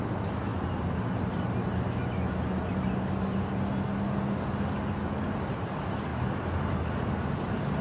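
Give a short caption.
A group of four diesel freight locomotives running light as they pull away: a steady low engine drone over a broad rumble, with no sudden events.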